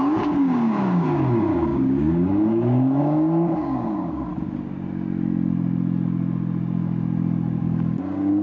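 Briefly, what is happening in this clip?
BMW M2's turbocharged straight-six engine idling, blipped lightly a few times.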